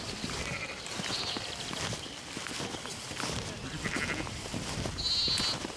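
Sheep and lambs bleating faintly, a few short quavering calls.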